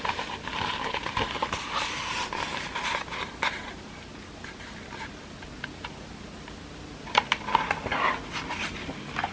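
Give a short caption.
Hands handling an open picture book held close to the microphone: soft paper rustling and fingers scraping on the pages.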